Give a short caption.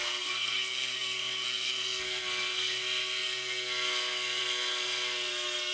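A machine running continuously: a steady hiss with a wavering whine whose pitch dips and recovers now and then.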